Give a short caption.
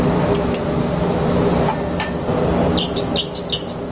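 Bunsen burner running with a steady rushing noise and a low hum.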